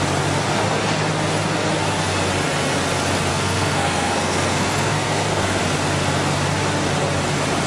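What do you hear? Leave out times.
Komatsu excavator's diesel engine running, a low hum that shifts a little as the machine works, under a loud, steady rushing noise.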